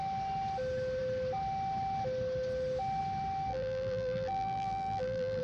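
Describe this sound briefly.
Railway level-crossing warning alarm sounding a steady two-tone hi-lo signal.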